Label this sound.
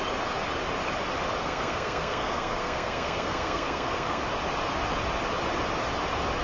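wind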